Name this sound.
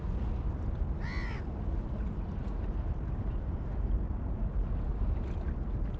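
bird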